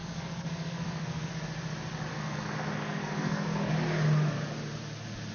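A car driving past: a low engine hum that builds to a peak about four and a half seconds in, then drops in pitch and fades as it moves away.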